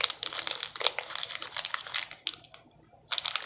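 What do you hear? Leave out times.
Plastic wrapper of a Topps WWE trading card pack crinkling and crackling as hands struggle to tear it open.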